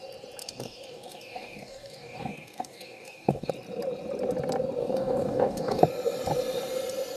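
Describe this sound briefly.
Scuba diver breathing through a regulator underwater.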